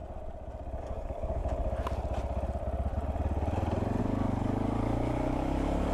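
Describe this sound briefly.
Motorcycle engine running while riding on the road.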